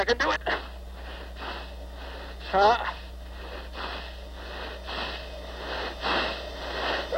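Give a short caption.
A fighter pilot's strained breathing and grunts under G, heard through the oxygen-mask microphone during aerial combat maneuvering.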